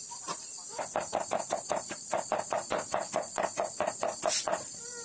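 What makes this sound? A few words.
knife chopping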